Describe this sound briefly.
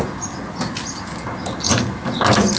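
Rear door handle and latch of a Toyota Coaster bus worked by hand: a few separate sharp clicks and knocks.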